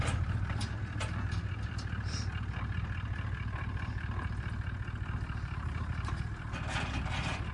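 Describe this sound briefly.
A vehicle engine running steadily with a low rumble.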